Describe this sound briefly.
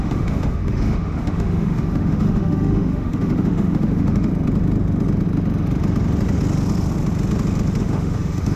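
Racing go-kart engine running hard at speed, heard from the kart itself.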